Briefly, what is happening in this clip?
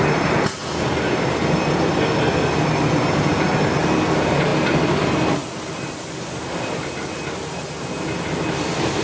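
Popcorn production line machinery running: a steady, loud mechanical din of motors and conveyors, with a few sharp clicks and sudden shifts in level along the way.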